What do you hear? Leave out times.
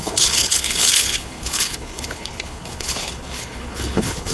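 Paper rustling and crinkling in several short bursts, as a paper fast-food wrapper and bag are handled.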